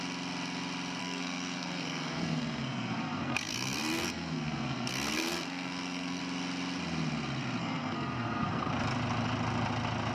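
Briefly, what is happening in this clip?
Cummins B3.3 four-cylinder diesel engine running on a stand and being revved up and down.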